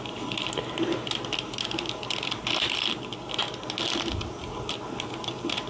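3x3 mirror cube being turned by hand: an irregular run of faint, quick plastic clicks and clacks as its layers are twisted, the loudest about halfway through.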